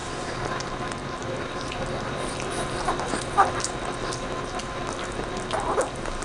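Chihuahua gnawing on a calf neck bone: faint scattered crunching and clicks, with two brief louder sounds about three and a half and five and a half seconds in.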